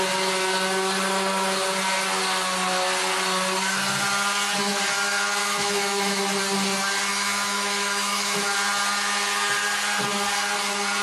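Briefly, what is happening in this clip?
Electric random orbital sander switching on and sanding a wooden slat: a steady motor hum over the gritty rasp of the pad on the wood.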